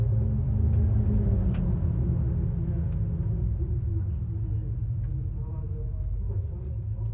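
Low steady rumble in the cockpit of a stationary Porsche 911 GT3 R race car, fading slowly, with a few sharp knocks near the end as the pit crew handle the car. Muffled voices are heard faintly.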